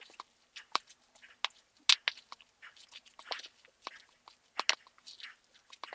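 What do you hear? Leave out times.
A wooden spoon mixing yeolmu kimchi bibimbap in a stainless steel bowl, with irregular short clicks and scrapes of the spoon against the metal as the rice and vegetables are stirred.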